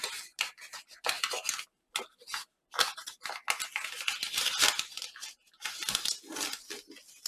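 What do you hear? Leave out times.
Paper rustling and crinkling as hands fold, shape and crease a large sheet of origami paper. The sound comes in long stretches of crackling, with a few brief pauses.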